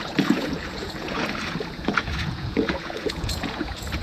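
Steady low wind and water noise around a small fishing boat, with a few faint knocks.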